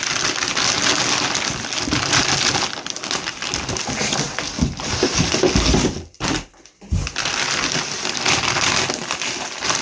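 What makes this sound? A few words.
plastic bag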